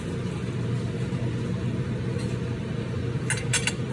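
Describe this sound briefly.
Stove's blower fan running with a steady low hum; it switched on by itself when the stove got too hot and won't turn off.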